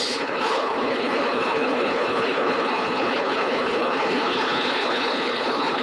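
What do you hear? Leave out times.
Radio-controlled model construction machines running.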